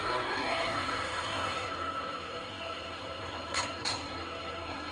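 Thickness planer running empty with a steady machine whine that eases off over the first two seconds, then two sharp clacks close together as the planed board is handled on the metal rollers of the outfeed stand.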